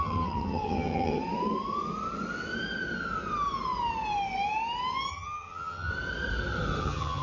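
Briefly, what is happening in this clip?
Emergency-vehicle siren wailing.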